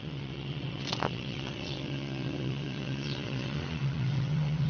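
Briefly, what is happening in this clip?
Low, steady engine hum.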